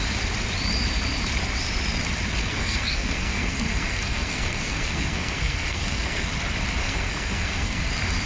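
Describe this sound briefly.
Outdoor ambience: a steady low rumble, with a few faint, short high bird chirps scattered through.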